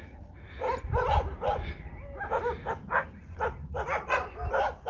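A string of short, high-pitched animal calls, two or three a second, coming in irregular bouts.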